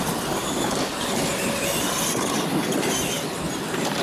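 R/C monster trucks driving hard on a dirt track: motors running and tyres churning dirt, with a few short knocks, the loudest about two seconds in.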